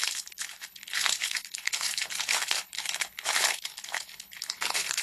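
A small thin plastic wrapper crinkling and tearing in the hands as it is pulled open to free a mini figure, in a quick irregular run of crackles.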